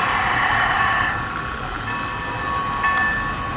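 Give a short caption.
Prewar Lionel O gauge Blue Comet train with a 226E locomotive running on the track.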